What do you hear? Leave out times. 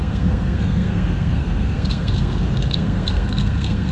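Steady low mechanical rumble.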